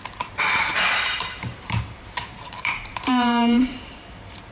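Plastic knife stirring and scraping thick, chunky slime in a foam cup, with a few light clicks as it knocks the cup.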